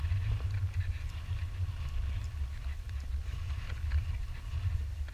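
Wind buffeting the camera's microphone as a low, gusting rumble, with faint scattered footsteps on the stony path.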